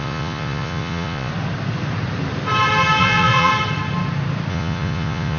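A vehicle horn sounds once, a flat held toot lasting about a second, about two and a half seconds in, over a steady low rumble.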